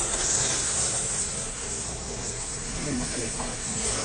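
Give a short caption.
Radio-controlled late model race cars lapping a dirt oval.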